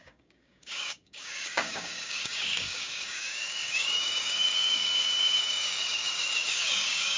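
Cordless drill running a sharp 5/16-inch bit into a broken water pump bolt in a cast-iron Pontiac 350 engine block. A short burst about half a second in, then a steady run with a motor whine that rises in pitch near the middle and holds, the bit cutting nicely into the bolt.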